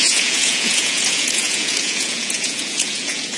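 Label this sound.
applause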